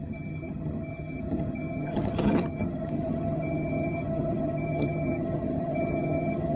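Cat 249 compact track loader's diesel engine running steadily, with its backup alarm beeping in regular pulses. A loud clank comes about two seconds in, and the sound cuts off suddenly near the end.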